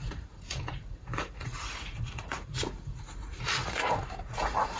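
Hardcover picture book being handled, with a few soft taps and then a page turned near the end: a sharp paper flick followed by a short rustle.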